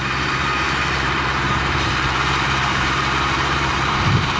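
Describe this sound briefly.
Farm tractor engine running steadily.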